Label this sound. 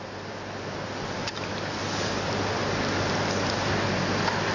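noise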